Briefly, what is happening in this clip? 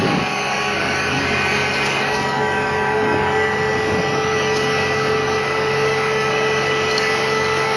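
Crane engine running steadily under load, with a steady high whine, as it hoists a bungee-jump cage on its cable.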